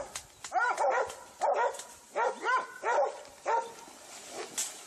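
Hunting dogs barking at a wild boar they have bayed, in quick clusters of short barks that rise and fall in pitch. The barking eases off after about four seconds, with one more bark near the end.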